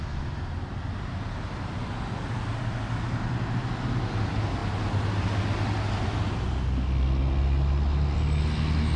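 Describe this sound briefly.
Road traffic passing, led by heavy Mack semi-trucks' diesel engines, with a couple of short air-brake hisses.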